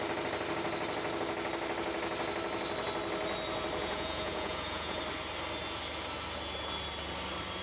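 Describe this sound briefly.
Front-loading washing machine on its 800 rpm spin cycle, the motor's whine falling steadily in pitch and the sound slowly fading as the drum slows down.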